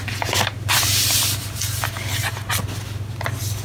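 Paper handling: a journal page being turned, with a soft paper swish about a second in and a few light taps and rustles of card.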